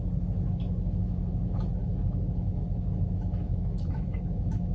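A steady low hum, with a few faint clicks of eating: chewing and chopsticks touching the plate and rice.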